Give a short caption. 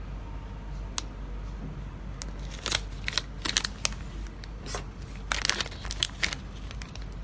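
A foil-lined plastic snack bag crinkles and crackles in the hands and is snipped open with scissors.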